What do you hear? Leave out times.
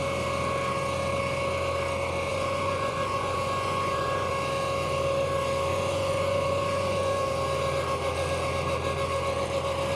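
Tractor-mounted PZ CM 186 drum mower running off the International Harvester tractor's PTO.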